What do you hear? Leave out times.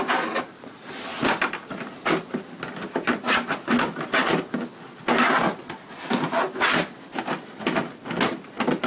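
Irregular plastic clicks, knocks and rubbing from an HP 2652 printer-scanner's casing as it is handled and turned over by hand.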